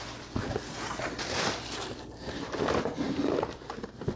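Plastic air-cushion packing wrap crinkling and a cardboard shipping box being handled, with a run of louder rustles and scrapes about three seconds in.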